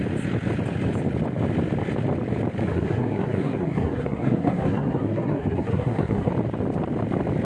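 Wind buffeting the microphone of a phone filming from a moving vehicle, over a steady rumble of road and engine noise.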